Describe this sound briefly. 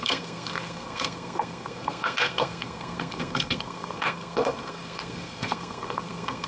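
Irregular light clicks and taps of hands working a hinged stamp-positioning tool: a clear stamp being set on the card and the clear plastic lid closed and pressed down. A faint steady hum runs underneath.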